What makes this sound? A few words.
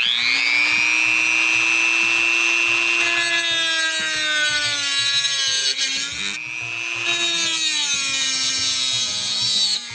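rotary tool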